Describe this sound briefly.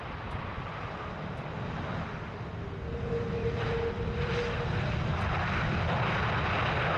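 Jet airliner engines passing low overhead.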